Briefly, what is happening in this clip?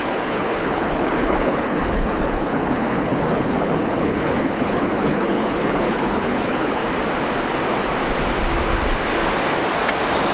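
Thai Airways Airbus A380's four Rolls-Royce Trent 900 jet engines on the landing rollout just after touchdown.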